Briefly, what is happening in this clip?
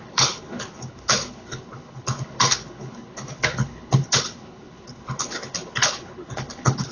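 Computer keyboard being typed on.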